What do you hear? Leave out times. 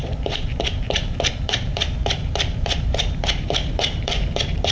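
A hand tool scratching back and forth over a leather strap, roughing up its slick surface so glue will hold.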